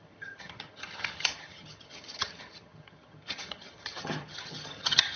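Close-up handling of a small packet of helenium seeds: light rustling with a scattering of sharp clicks and taps, which come faster and louder in the second half.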